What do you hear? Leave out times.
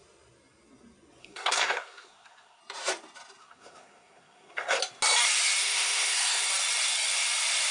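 A few short handling knocks.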